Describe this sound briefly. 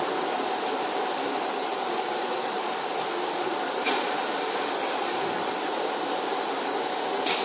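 Automated aluminium profile machining centre running with a steady hum.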